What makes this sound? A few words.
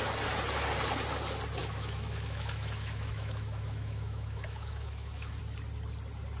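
surf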